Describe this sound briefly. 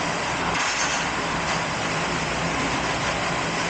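Commercial conveyor dishwasher running: a steady, loud drone of its pumps and water spray with a constant low hum, and now and then a brief clatter of metal pans or racks.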